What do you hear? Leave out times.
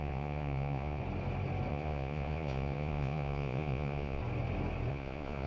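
GMC Sierra pickup's engine running at a low, steady idle as the truck creeps slowly forward into the garage.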